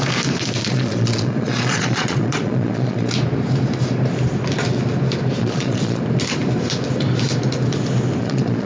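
Trading cards being handled at a table: many short, light scrapes, rustles and clicks of card stock and plastic sleeves.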